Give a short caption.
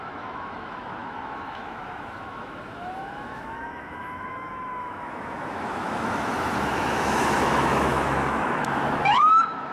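Ambulance siren on a slow wail, loud and close.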